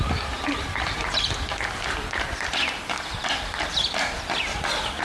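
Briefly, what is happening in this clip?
Outdoor street ambience with many short high chirps of small birds throughout and spectators' voices.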